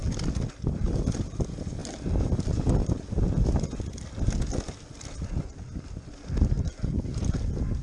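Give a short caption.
Mountain bike ridden along a muddy dirt-and-rock singletrack, heard from a camera on the bike or rider: a continuous rough rumble of tyres and frame jolting over the bumps, mixed with wind on the microphone, surging and easing irregularly.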